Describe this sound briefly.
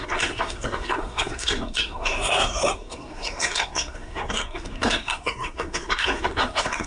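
Two people eating rice and chicken curry with their hands: close, wet chewing and mouth clicks, many short smacks in quick succession, with fingers mixing rice on steel plates.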